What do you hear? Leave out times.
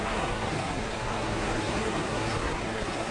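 An A-10 Thunderbolt II's twin TF34 turbofan engines in flight, heard as a loud, steady rushing roar.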